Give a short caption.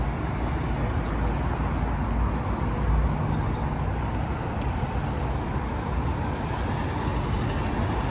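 City street traffic: a steady wash of passing cars.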